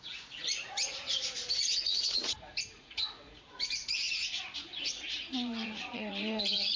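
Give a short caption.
Flock of rosy-faced lovebirds chattering, a dense high twittering.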